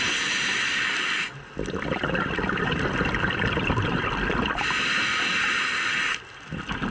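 Scuba diver breathing through a regulator underwater: a hissing inhale, then a longer low rumble of exhaled bubbles. The cycle happens twice.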